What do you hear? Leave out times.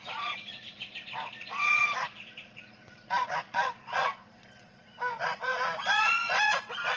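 Several domestic geese honking together in loud, harsh bouts of rapid repeated calls, broken by short pauses. This is the angry alarm honking of geese squaring up to someone they want to drive off.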